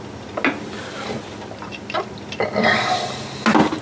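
A few light clicks and a sharper knock near the end as tools and a can of cutting fluid are handled at a metal lathe that is not running.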